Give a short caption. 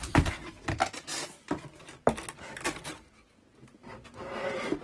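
Cardboard shipping box being opened by hand.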